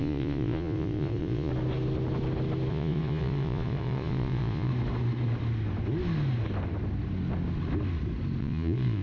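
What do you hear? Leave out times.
Kawasaki Z1000R's inline-four engine running at low road speed, heard from the bike itself.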